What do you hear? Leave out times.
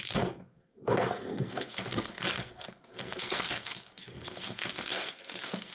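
Thin plastic shrink wrap being slit with a knife and torn off a cardboard box.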